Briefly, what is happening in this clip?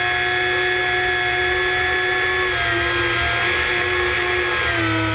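ParkZone Icon A5 RC seaplane's brushless electric motor and pusher propeller whining steadily, heard from a camera mounted on the plane.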